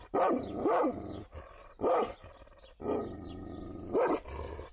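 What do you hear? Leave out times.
Kangal shepherd dog barking angrily and without let-up.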